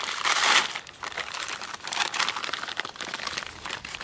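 Printed plastic pouch crinkling as it is handled and opened, in several bursts, the loudest in the first second.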